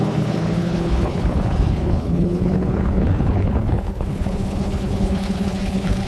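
DJI Phantom 2 quadcopter's motors and propellers humming as it flies, a chord of several steady tones that shift in pitch about a second or two in. Low wind rumble on the microphone comes in about half a second in and continues.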